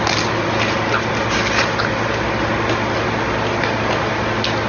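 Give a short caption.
Eating by hand: chewing raw vegetables (small green eggplant, lettuce) and lettuce leaves being torn, heard as scattered small clicks and crackles over a steady low hum.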